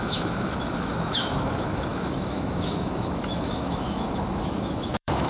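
Outdoor rural ambience: a steady high drone of insects with a few short, falling bird chirps. The sound drops out completely for a moment near the end.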